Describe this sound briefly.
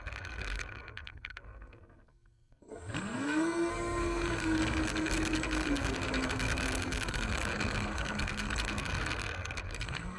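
Motors of a radio-controlled Airbus A380 model in flight, heard from a camera on its tail: a steady whine over rushing air, stepping up and down in pitch with the throttle.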